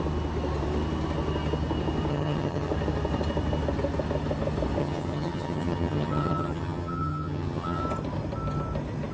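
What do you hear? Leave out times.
Heavy earthmoving machinery's diesel engine running steadily.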